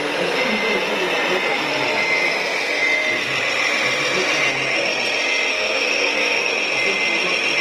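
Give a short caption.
Radio-controlled model construction machines at work: the electric hydraulic pump of a Liebherr model excavator whines steadily, with a short high beep repeating at intervals, over faint background chatter.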